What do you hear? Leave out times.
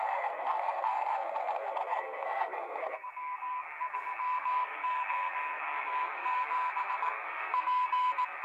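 Shortwave receiver hiss from a software-defined radio on the 40-metre amateur band.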